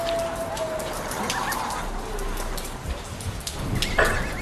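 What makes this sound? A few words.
horse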